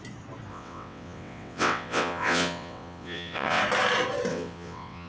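Stainless steel plate clinking and clattering against a metal kadai as it is set on as a lid: a few sharp metal knocks with a short ring about two seconds in, then a scraping clatter about four seconds in.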